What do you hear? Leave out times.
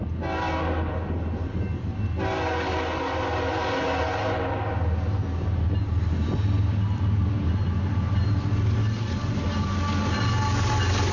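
Horn of an Iowa Interstate GE ES44AC diesel locomotive sounding a series of blasts, long and short.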